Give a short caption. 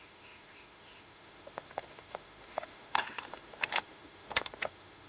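Handling noise of a small camera.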